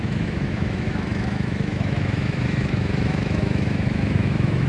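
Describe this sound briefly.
Motorbike taxi's small engine running steadily at low speed, heard from on the bike, with a constant low drone.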